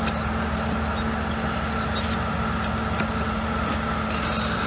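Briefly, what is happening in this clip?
Metal putty knife scraping and pressing thick two-part wood epoxy putty into a rotted wooden window sill.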